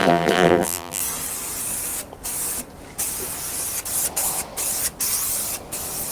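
Aerosol can of cooking oil spraying onto hot grill grates to season them. The hiss comes in a series of bursts with brief breaks between them.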